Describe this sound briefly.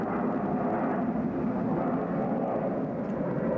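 Jet noise from a McDonnell Douglas MD-11 freighter's three turbofan engines as it passes overhead.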